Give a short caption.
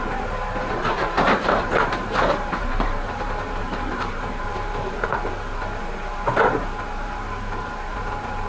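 Raw potato wedges being set into an unglazed clay tagine base: scattered light knocks and clicks, a few at a time.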